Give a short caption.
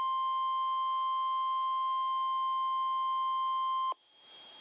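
Weather radio broadcast of an emergency alert: two short buzzy data bursts of the SAME alert header.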